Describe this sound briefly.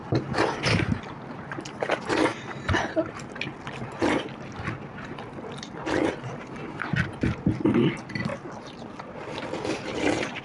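Two people eating watered rice (pakhala) by hand.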